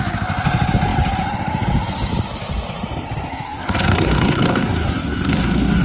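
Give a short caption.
Small go-kart engine running as the kart pulls away, growing fainter with distance.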